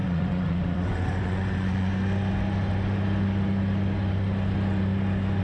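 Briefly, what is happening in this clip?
Vintage farm tractor engine running steadily under way, heard close up from on the tractor.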